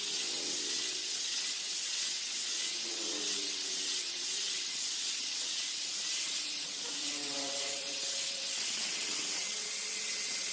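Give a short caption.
Electric angle grinder with an abrasive disc running against a steel machete blade, a steady high hiss of grinding with a thin motor whine under it.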